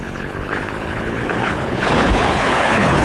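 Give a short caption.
Sea waves washing in on the shore.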